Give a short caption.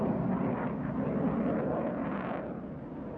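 Jet aircraft's engine noise from a low air-show pass overhead.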